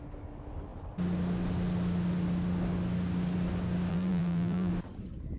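A Yamaha 200 outboard motor running at speed: a steady low drone with wind and rushing water from the wake. It starts suddenly about a second in and cuts off suddenly near the end, after a quieter steady hum.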